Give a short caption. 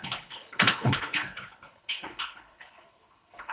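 Clatter of knocks, clicks and rattles as heavy loudspeaker cabinets are handled and stacked against a metal truss frame.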